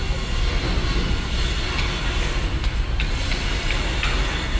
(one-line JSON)
{"title": "Miao Jiang Road, Shanghai - Environmental sounds", "date": "2013-11-26 16:29:00", "description": "Traffic Sound, Environmental sounds, The sound of distant ships, Construction site noise, Binaural recording, Zoom H6+ Soundman OKM II", "latitude": "31.20", "longitude": "121.49", "altitude": "27", "timezone": "Asia/Shanghai"}